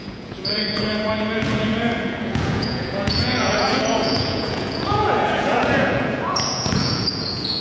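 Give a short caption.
A basketball bouncing on a hardwood gym floor during a game, with players' voices echoing in the large hall.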